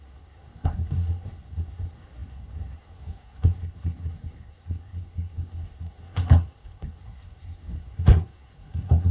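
Hands pressing and tapping a block of stacked polymer clay against a cutting mat: a string of soft, irregular low thuds, with sharper knocks about six and eight seconds in.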